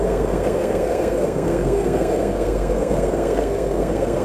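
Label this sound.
weighing machine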